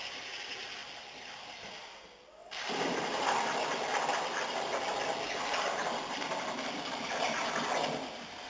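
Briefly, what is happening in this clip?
CNC plasma cutter's torch firing and cutting.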